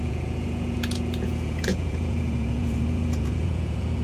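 Low, steady drone of the trawler's engine heard inside the wheelhouse while under way, with a few light clicks about one to two seconds in.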